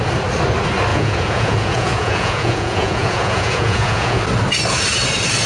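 Freight train of hopper cars rolling over a steel trestle bridge: a steady rumble and rattle of wheels on rail. About four and a half seconds in, a brief high wheel squeal lasts about a second.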